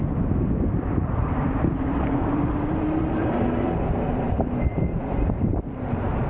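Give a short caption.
Steady wind and road noise while riding an electric bike.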